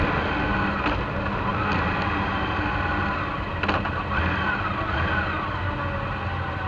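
Motorcycle engine running steadily while riding, with road noise, heard from a camera mounted on the bike. A click about three and a half seconds in and a faint rising and falling whine just after it.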